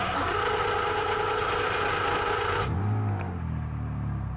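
Aston Martin Vulcan's naturally aspirated V12 revved hard while the car stands still. The revs are held high for nearly three seconds, then drop away and settle back toward a low idle near the end.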